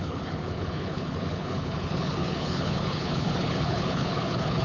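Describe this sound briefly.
Diesel locomotive of a State Railway of Thailand express train approaching and pulling into the station, its engine and the rolling train growing steadily louder.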